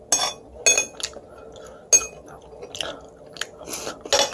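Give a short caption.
A person eating ramen-tteokbokki: metal chopsticks clicking and scraping against a ceramic plate, with chewing and louder mouthfuls now and then, over a faint steady hum.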